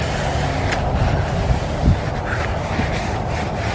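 A paper towel wiping and rubbing along a white window box, with a few faint brushing strokes and one soft bump about two seconds in, over a steady low outdoor rumble.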